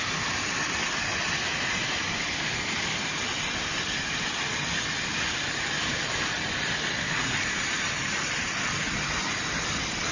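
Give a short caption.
Bottling line and sleeve-labeling machinery running.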